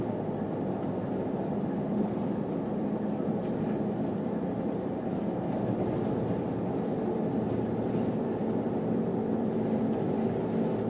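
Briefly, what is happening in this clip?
Steady running rumble of a moving city bus, heard inside the cabin: engine and road noise with faint shifting engine tones.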